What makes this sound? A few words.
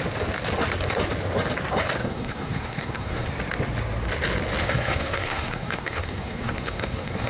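rustling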